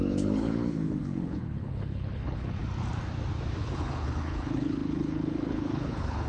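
Small motorcycle engine running with wind and road rush. Its pitch falls over the first second as the throttle is rolled off, and from about four and a half seconds in it holds a steadier, higher note.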